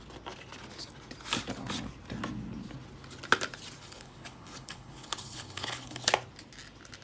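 Retail packaging of an M.2 SSD being opened by hand: cardboard and clear plastic rustling and crinkling, with a few sharp clicks.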